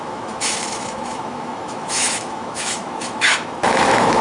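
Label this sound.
food handling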